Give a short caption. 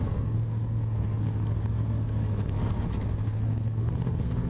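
Truck engine running and tyre noise heard from inside the cab while driving on a muddy dirt road, the engine note stepping up and down a few times as the speed changes.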